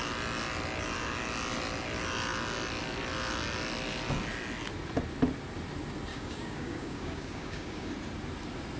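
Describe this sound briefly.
Corded electric dog grooming clippers running steadily with a constant motor hum while shaving a poodle's curly coat.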